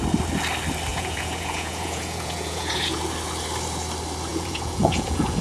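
Wet concrete sliding down a long chute from a self-loading concrete mixer, over the mixer's steady engine hum, with a louder thump about five seconds in.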